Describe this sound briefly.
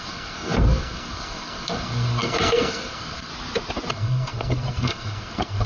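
Stud-gun pin welder spot-welding little brass pins one after another onto a dented steel door skin, to pull the dent out: a run of sharp snaps at irregular intervals.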